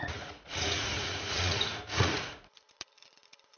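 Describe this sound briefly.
Drill press running and drilling through metal tubing, in several loud stretches with short breaks.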